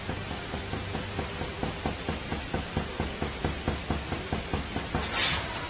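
Faber-Castell Polychromos coloured pencil scratching across hot-press watercolour paper in quick short fur strokes, about four a second. Near the end the strokes stop and there is a brief hiss.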